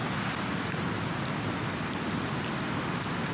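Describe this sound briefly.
Steady rush of ocean surf breaking on a reef, mixed with wind noise on the microphone.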